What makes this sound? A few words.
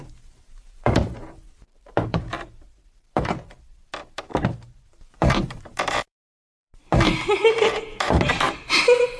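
knocking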